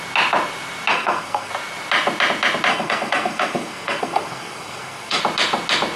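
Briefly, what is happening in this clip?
Plastic control-panel buttons on a Canon MF113w laser printer clicking under a fingertip.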